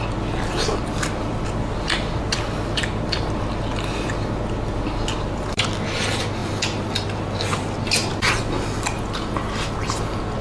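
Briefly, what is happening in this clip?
Close-up chewing and biting of braised beef leg-bone meat, with irregular short mouth clicks and smacks over a steady low hum.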